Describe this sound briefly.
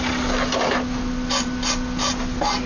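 CD player mechanism with a new Sony KSS213C laser pickup clicking as it tries to read the disc: scattered clicks.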